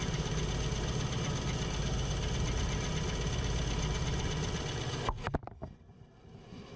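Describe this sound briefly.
Electric benchtop band saw's motor running steadily with a constant hum and whine.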